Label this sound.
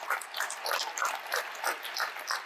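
applause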